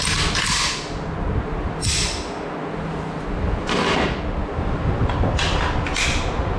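AK-47-pattern rifle being handled: about six sharp metallic clacks and clicks of its parts being worked and snapped into place, some in quick pairs.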